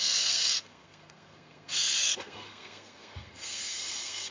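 Aerosol can of WD-40-type penetrating spray hissing in three short bursts, the last about a second long, as it is sprayed onto a handbrake linkage that tends to stick. A light knock comes just before the last burst.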